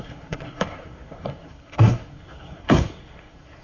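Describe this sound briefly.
Car doors slamming shut.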